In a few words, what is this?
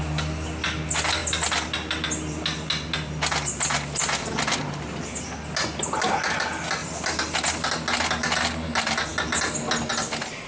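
clicking, birds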